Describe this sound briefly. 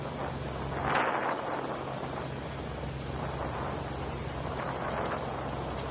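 Honda Gold Wing touring motorcycle riding at low city speed: a steady low engine hum.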